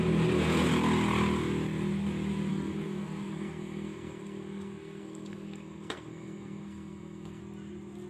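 Engine of a passing motor vehicle, growing loudest about half a second in and then slowly fading away, with one light click later on.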